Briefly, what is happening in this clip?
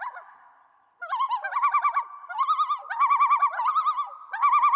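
Common loon calling.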